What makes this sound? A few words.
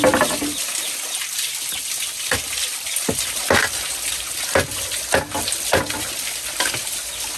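machete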